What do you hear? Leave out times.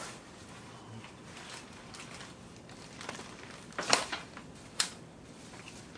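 Scattered sharp clicks and knocks over a faint steady hiss.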